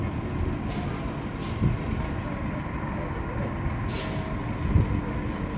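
A heavy truck's engine running steadily, with a few short hisses of air and two low thumps, the louder one about five seconds in.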